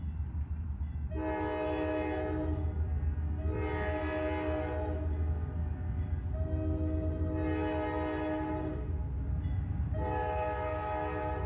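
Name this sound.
train horn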